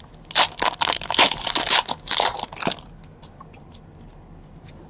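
Card packaging crackling and crunching as it is handled and pulled apart, a quick run of sharp crackles and snaps for about three seconds that then stops.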